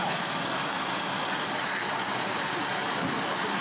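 Fire engine idling steadily, a constant engine drone with faint voices over it and a short clank about two seconds in.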